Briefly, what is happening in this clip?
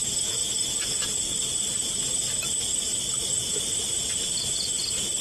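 Steady, high-pitched trilling of a night insect chorus, crickets, with a few faint ticks and rustles.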